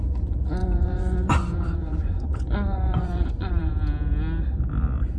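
A person humming "mmm" while eating, in two drawn-out, wavering hums of about one and two seconds, over a steady low rumble.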